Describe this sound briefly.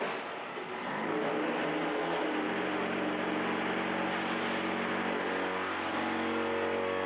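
Concrete-block pallet handling machine running.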